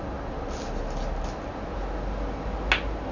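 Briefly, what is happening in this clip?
Go stones placed on a wooden Go board.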